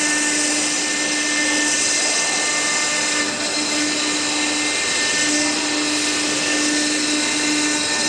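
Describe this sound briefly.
CNC stone router spindle running with a steady whine as its engraving bit cuts into a marble slab, over a dense grinding hiss. The whine wavers and drops out briefly several times as the cut changes.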